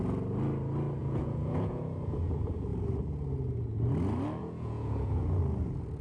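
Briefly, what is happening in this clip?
Porsche Panamera Turbo's 4.8-litre twin-turbo V8 exhaust being revved again and again in short blips, the pitch rising and falling each time.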